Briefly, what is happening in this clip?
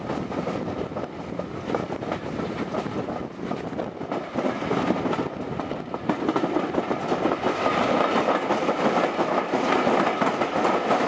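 Heritage railway carriage running along the track, heard from inside by an open window: a steady rumble and rattle with the clickety-clack of wheels over rail joints.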